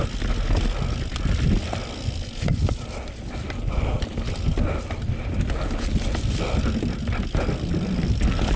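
Mountain bike rolling fast down a rough dirt trail: tyres running over dirt, rocks and roots, with the bike rattling and knocking over the bumps under a steady low rumble.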